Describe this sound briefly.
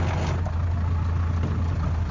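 Vehicle engine running steadily, a loud, even low drone.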